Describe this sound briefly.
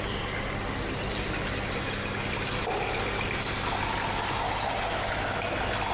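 Milk being poured from a jug into a steel saucepan.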